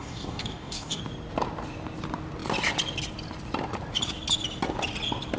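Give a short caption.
Tennis rally on a hard court: sharp racket-on-ball strikes and ball bounces at irregular intervals, with shoe scuffs on the court surface.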